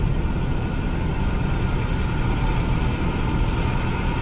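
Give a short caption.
A steady low rumbling drone.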